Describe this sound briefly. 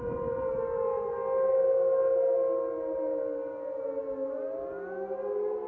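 Several electromechanical outdoor warning sirens sounding together in the attack signal of a weekly fire-siren test, their tones rising and falling out of step with each other.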